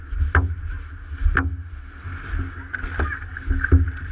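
Water slapping and knocking against a stand-up paddleboard's hull, heard through a GoPro mounted on the board, with several sharp knocks over a steady low wind rumble on the microphone and a steady hiss of moving water.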